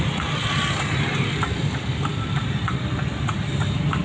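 Horse-drawn cart on an asphalt street: the horse's hooves clop at a steady walking pace over a continuous rumble of motorcycle traffic and the cart's rolling.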